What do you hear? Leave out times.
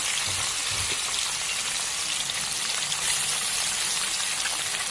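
Round fish steaks frying in hot oil in a kadai.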